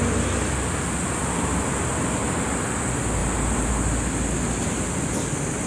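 EneJet Wash automatic gantry car wash machine running: a steady whooshing hiss with a low hum beneath it.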